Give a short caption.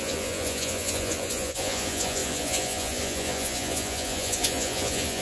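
Steady heavy rain falling on paving.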